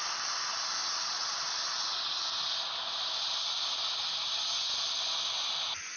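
Small H01-2 oxy-propane brazing torch burning with a steady hiss of gas and flame jetting from the tip, the hiss shifting in tone as the needle valves are worked. About six seconds in the hiss drops sharply and then fades as the oxygen is turned down.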